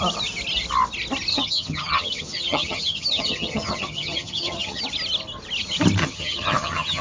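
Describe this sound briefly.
A brood of chicks peeping constantly in rapid high chirps.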